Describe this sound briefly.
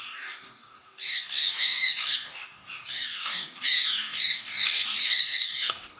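Several sun conures screeching: harsh, shrill squawks in rapid, overlapping runs, with a few short lulls.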